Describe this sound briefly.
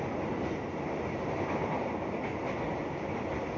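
Electric commuter train (KRL) running at speed, heard from inside the carriage: a steady rumble of wheels on rail and car body noise, with a faint steady high tone over it.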